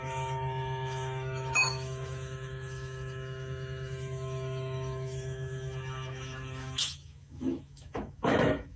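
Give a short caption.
Electric hair clippers buzzing steadily as they are run over a close-shaved scalp.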